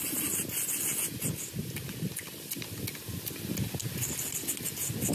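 Coarse salt sprinkled by hand from a coconut-shell bowl onto a raw, butterflied fish on a wooden board: soft rustling with a cluster of light ticks about two and a half seconds in.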